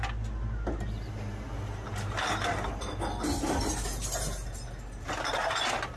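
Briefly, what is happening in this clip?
Glass bottles clinking against each other as they are handled and fed one by one into a reverse vending machine, in irregular sharp clinks.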